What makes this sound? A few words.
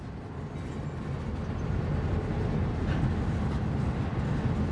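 freight train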